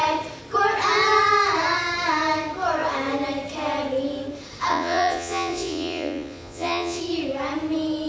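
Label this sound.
children singing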